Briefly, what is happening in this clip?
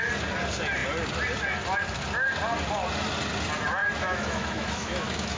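Modified New Edge Ford Mustang drag car's V8 idling with a steady, rough low rumble, while a voice talks over it.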